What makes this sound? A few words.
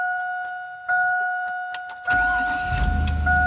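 car engine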